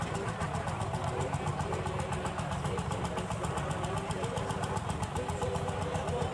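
Vintage tractor engine running steadily at idle, with an even, rapid beat.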